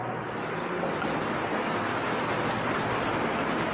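Steady high-pitched insect trilling, like crickets, over a steady background hiss.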